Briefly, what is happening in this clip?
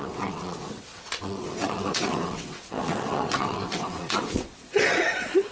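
Two ten-week-old Alaskan Malamute puppies growling as they play tug-of-war over a toy, in long rough stretches.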